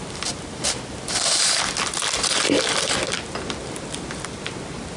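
A plastic zip-top bag with a magnet inside, crinkling in the hand: a short rustle about one and a half seconds in, then a few sharp crackles, with near silence either side.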